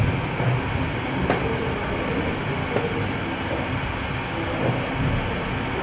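Steady rumbling room noise with a few low thumps, the strongest near the start, and two sharp clicks about a second and a half apart in the middle.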